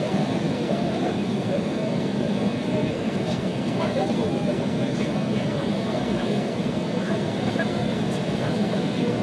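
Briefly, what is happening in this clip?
Steady cabin noise of an Embraer 170 descending on approach, its General Electric CF34-8E turbofan engines running with a low hum and a faint steady high whine, heard inside the cabin.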